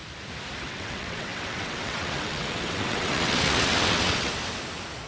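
Low surf on a sandy beach: the wash of the sea builds steadily, peaks about three and a half seconds in as a wave breaks and runs up the sand, then fades.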